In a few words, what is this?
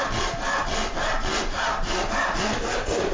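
handsaw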